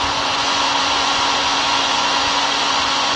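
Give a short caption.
Handheld electric drill running steadily.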